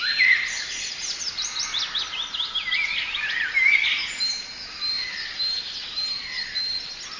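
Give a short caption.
Several songbirds singing at once in an overlapping dawn-chorus-like mix of varied phrases, trills and sliding whistles.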